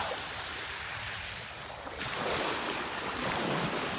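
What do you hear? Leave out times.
Small Gulf waves lapping and washing up on a shell-and-sand beach, swelling and fading a few times.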